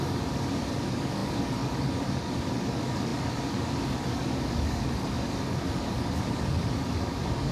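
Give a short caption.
Hudson-Bergen Light Rail car running along the track, heard from inside the car: a steady rumble of wheels and running gear with a few faint steady tones over it.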